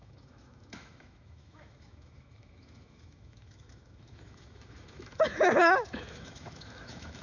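A person's loud, warbling yell, lasting about half a second, about five and a half seconds in. After it comes a steady rushing noise as a mountain bike rolls over the dirt trail towards the camera.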